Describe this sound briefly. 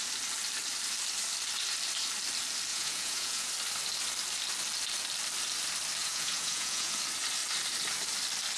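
Beef pot roast sizzling in oil in a frying pan as it browns.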